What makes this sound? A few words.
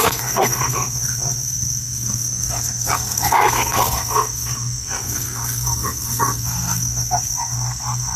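dog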